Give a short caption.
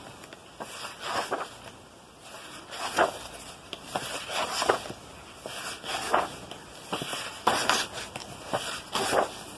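Paper pages of a colouring book being turned one after another.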